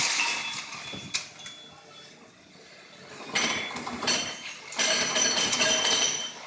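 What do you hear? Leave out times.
Case hydraulic excavator tearing down a brick building.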